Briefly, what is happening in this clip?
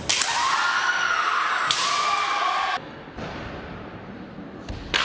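Kendo fencers' kiai shouts.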